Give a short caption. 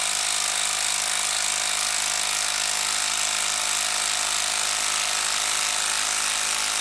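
Makita 12-volt brushed impact driver hammering steadily under load as it drives a 10-inch TimberLOK screw into a log.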